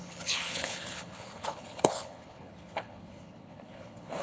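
Pages of a textbook being flipped by hand: a papery swish about half a second in, a sharp click about halfway, a fainter one a second later, and another rustle near the end.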